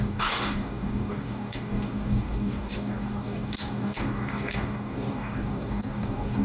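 Soft rustling near the start, then scattered small clicks and taps from hands brushing against each other and a cotton sweatshirt while signing, over a steady electrical hum.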